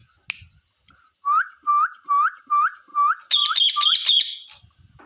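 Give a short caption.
Indian ringneck parakeets calling.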